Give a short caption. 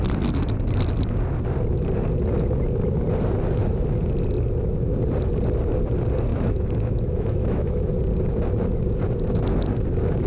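Wind rushing over the microphone of a bike-mounted camera and road noise from a road bike rolling on rough asphalt, steady throughout, with scattered clicks and rattles from bumps in the road.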